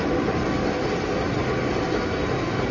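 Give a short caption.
John Deere tractor and a Claas large square baler running steadily as they travel along a row of wood chip, picking it up to try baling it.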